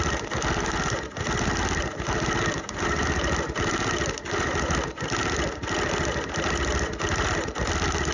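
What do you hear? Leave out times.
Quilting machine stitching through the layers of a quilt.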